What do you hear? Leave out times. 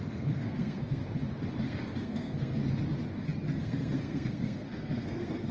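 Freight train of autorack cars rolling past, its wheels running on the rails in a steady, continuous low sound.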